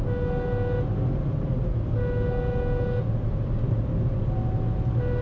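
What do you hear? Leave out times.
MG Astor 1.3-litre turbo petrol car driving at high speed, with a steady engine and road rumble.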